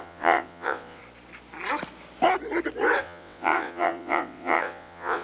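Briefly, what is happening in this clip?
Neapolitan Mastiff barking repeatedly, in runs of several quick barks with short pauses between them.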